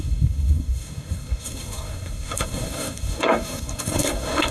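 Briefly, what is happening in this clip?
Thin wooden sticker strips and rough-sawn boards being set down on a lumber stack: scattered light wooden clacks and knocks.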